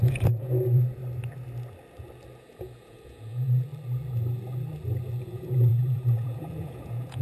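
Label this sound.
underwater camera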